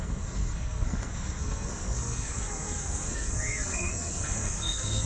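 Insects chirring in a steady high drone, growing stronger partway through, with scattered short bird chirps over a low background rumble.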